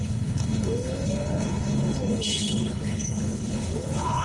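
Domestic cats caterwauling in a fight standoff: two long, drawn-out yowls that rise and then fall in pitch, the second starting near the end, with a short higher cry between them. A steady low rumble runs underneath.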